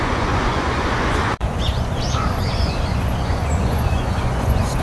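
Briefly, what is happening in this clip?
Steady rush of flowing river water.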